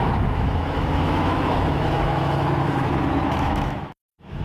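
Mercedes-AMG GT roadster's twin-turbo V8 running loud and steady as the car drives through an intersection, with a deep, low exhaust note; the sound cuts off suddenly near the end.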